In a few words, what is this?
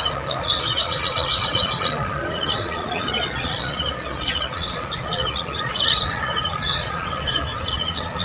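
bird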